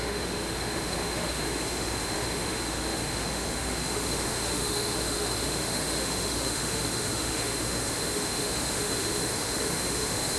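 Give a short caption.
CT273, a 2-8-2 steam locomotive standing under steam, giving off a steady hiss and hum with a thin high whine held at one pitch.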